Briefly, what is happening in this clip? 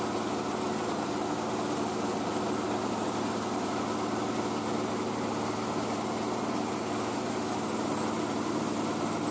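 Mobile rice-milling machine running steadily, its engine driving the mill as rice is milled.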